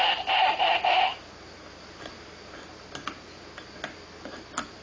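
A brief muffled sound in the first second or so, then a few faint, scattered metallic ticks and scrapes of a bottle opener working on a beer bottle cap without lifting it.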